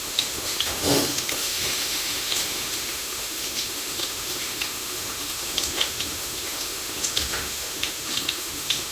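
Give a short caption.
Chicken kebab pieces deep-frying in hot oil: a faint steady sizzle with scattered crackling pops.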